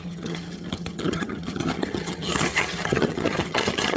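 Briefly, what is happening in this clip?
Packaging being unwrapped by hand: irregular crinkling and rustling with frequent sharp clicks and taps.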